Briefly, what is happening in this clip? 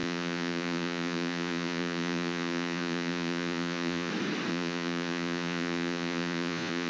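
Steady rush of white-water rapids and a low waterfall, an even roar of water.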